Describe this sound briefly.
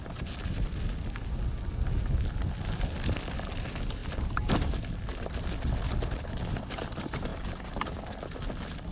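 Heavy rumble of wind buffeting a moving microphone, with rattling and crunching over a loose, rocky trail and scattered sharp knocks during a fast descent.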